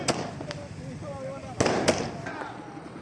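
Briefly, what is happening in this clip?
A ground-set firecracker pack going off in a string of sharp bangs, about nine at uneven intervals, with people shouting between them.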